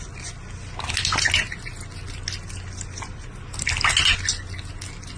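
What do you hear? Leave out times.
Water lapping, dripping and splashing in a large stainless-steel bowl as a cat drinks from it.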